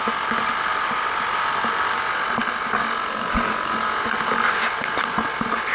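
Johnson 2 hp Sea-Horse two-stroke outboard running at a steady cruising speed, a thin buzzing hum. Scattered sharp clicks and knocks come over it, most of them in the second half.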